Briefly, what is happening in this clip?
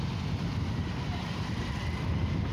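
Road traffic heard from a moving motorcycle: the steady low noise of engines and tyres.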